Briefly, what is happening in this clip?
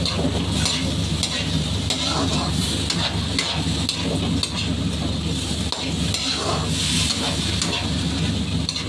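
Squid adobo sizzling in a pan while a metal spatula stirs it, the utensil scraping and clicking irregularly against the pan over a steady sizzle.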